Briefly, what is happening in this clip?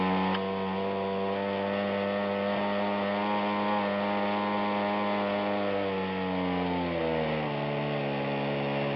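ZDZ 40 single-cylinder two-stroke petrol engine of a model aerobatic plane running on the ground with its propeller turning.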